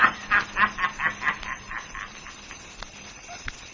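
A man laughing in a quick run of short chuckles, about three a second, fading away over two seconds.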